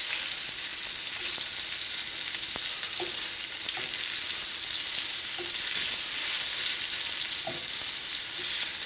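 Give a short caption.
Egg-and-flour-coated chicken pieces sizzling steadily in hot oil in a frying pan, with a few short taps of metal tongs against the pan as the pieces are turned.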